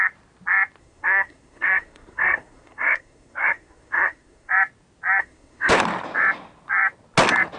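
A duck call sounding a steady string of short quacks, about two a second, while a shotgun fires twice, about a second and a half apart, some five and a half seconds in.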